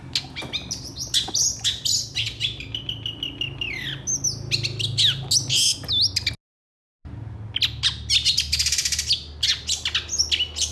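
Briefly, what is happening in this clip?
Long-tailed shrike (cendet) singing at full tilt: a fast, unbroken jumble of sharp chirps, trills and whistled notes.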